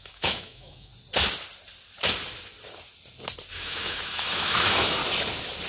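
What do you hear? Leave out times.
Weeds being pulled and snapped by hand among pineapple plants.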